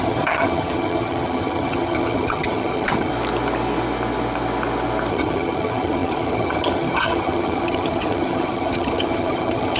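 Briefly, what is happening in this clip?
Scattered small metal clicks and clinks from a brass pin-tumbler lock cylinder (an Ilco with a Kwikset keyway) being handled and worked with its key, a few of them louder, over a steady faint hiss.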